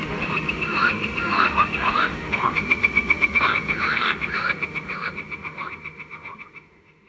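A chorus of frogs calling: a fast, even pulsing trill over a scatter of lower croaks. It fades out near the end.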